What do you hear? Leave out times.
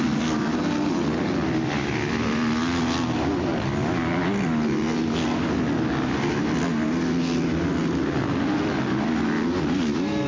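Motocross bikes racing, their engines revving up and down as they accelerate and shift through the course.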